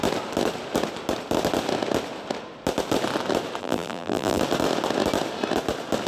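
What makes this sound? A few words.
fireworks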